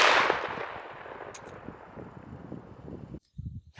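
A single shot from a Mossberg 930 12-gauge semi-automatic shotgun firing a 3-inch Federal Heavyweight TSS turkey load, a sharp report followed by an echo that dies away over about a second and a half. The sound cuts off abruptly about three and a half seconds in.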